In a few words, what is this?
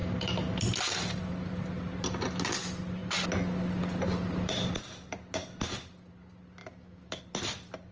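metal parts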